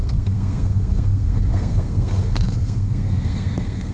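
Low, steady hum of a vehicle engine idling, with a few sharp clicks and knocks over it. The hum eases off slightly near the end.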